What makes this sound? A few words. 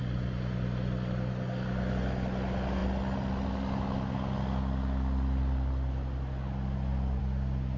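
engine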